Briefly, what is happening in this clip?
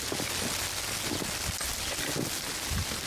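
Heavy wet snow falling, landing in scattered soft ticks and crackles over a faint hiss.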